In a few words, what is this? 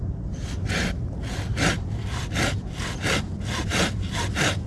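hand saw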